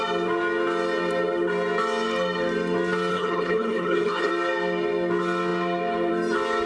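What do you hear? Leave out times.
Five swinging church bells, a peal tuned to F3, rung together a distesa (full swing.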